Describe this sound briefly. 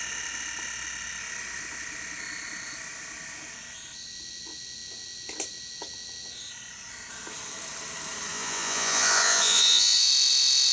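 HO-scale Athearn SD40T-2 model locomotive running on DC, its analog motor and gears giving a steady high-pitched whine. It fades as the locomotive runs away down the track, grows loud again as it comes back close.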